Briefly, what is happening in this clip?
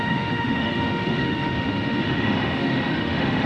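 A freight train of boxcars hauled by an electric locomotive rolls past at close range with a continuous low rumble.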